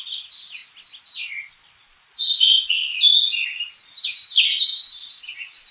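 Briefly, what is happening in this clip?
Songbirds singing: a busy stream of quick chirps and trills, phrase after phrase, with a few short pauses.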